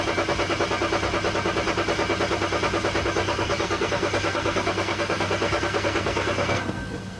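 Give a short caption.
BMW 335i's 3.0-litre turbocharged straight-six being cranked by the starter.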